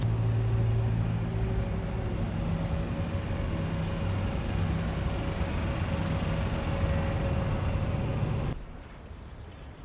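City bus engine running close by, a steady low hum. About eight and a half seconds in it drops off abruptly to much quieter street ambience.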